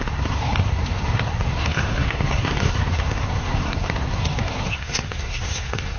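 Outdoor ambience: a steady low rumble with scattered light taps and clicks. The rumble eases about four and a half seconds in.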